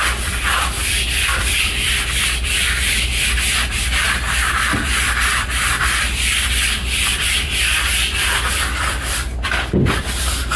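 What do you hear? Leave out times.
A soft-bristle deck brush scrubbing back and forth over wet luxury vinyl plank flooring, a quick steady rhythm of scratchy strokes, working the misted cleaner into the textured surface.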